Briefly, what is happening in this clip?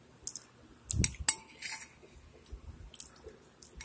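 Metal spoon clinking against a ceramic soup bowl as soup is scooped.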